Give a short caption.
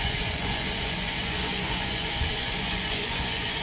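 Steam locomotive and train.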